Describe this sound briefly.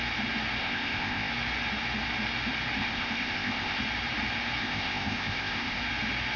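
CNC router spindle running at high speed, drilling holes in a copper-clad circuit board: a steady high whine over constant machine noise, with a low hum that cuts in and out.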